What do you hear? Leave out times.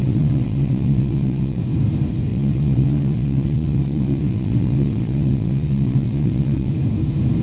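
Steady cabin noise of a jet airliner on descent: the low rumble of the engines and airflow heard from inside the cabin, with a few faint steady hums on top.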